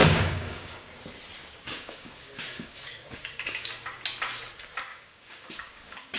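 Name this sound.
engine crankshaft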